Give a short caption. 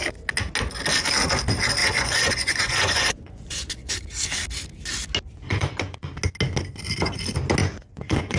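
Irregular scraping and rubbing strokes on a rusty hatchet head as it is handled and set in a bench vise.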